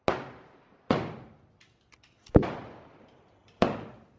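Sky shot firework firing, four sharp bangs about a second apart, each trailing off in an echo.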